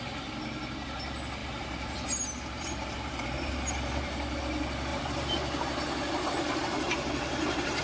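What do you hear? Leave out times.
Heavy diesel construction machinery running steadily, a bulldozer or dump truck engine, with occasional short clanks.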